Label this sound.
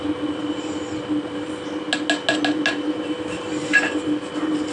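spoon and bowl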